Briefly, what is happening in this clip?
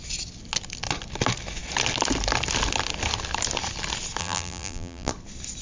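Blocks of gym chalk being crushed and crumbled by hand in a tub of loose chalk powder: dry crunching and crackling with sharp little snaps as pieces break, coming in repeated handfuls with brief quieter pauses between.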